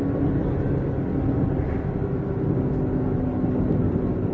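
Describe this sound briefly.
JR 455 series express-type electric multiple unit running, heard from inside the carriage: a steady rumble of wheels on rail with a traction-motor and gear hum that slowly falls in pitch.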